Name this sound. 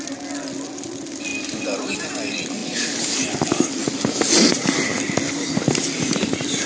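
footsteps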